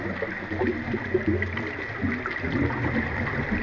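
Gurgling, bubbling water heard underwater, with a faint steady high tone.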